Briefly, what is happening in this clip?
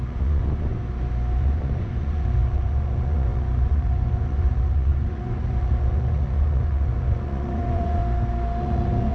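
Cat 301.7 CR mini excavator's diesel engine running steadily under a digging load, heard from the operator's cab.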